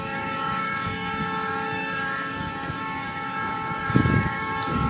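Train horn sounding one long steady chord of several tones for about five seconds, cutting off near the end, over low wind rumble on the microphone.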